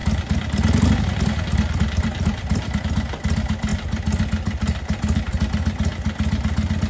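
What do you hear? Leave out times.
1959 Harley-Davidson XLH Sportster's 883 cc overhead-valve V-twin idling with a fast, even lumpy beat just after a kick-started cold start.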